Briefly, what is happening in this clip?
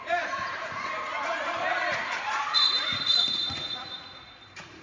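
A basketball bouncing on a hard court under many overlapping, indistinct voices of children and spectators calling out.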